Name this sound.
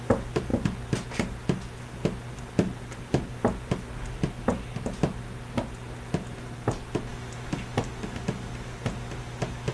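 clicks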